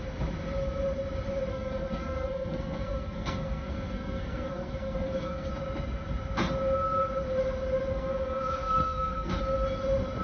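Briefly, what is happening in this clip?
Freight train of loaded container flatcars rolling past on a curve, its wheels giving a steady, high squeal over the low rumble, with a few sharp clicks.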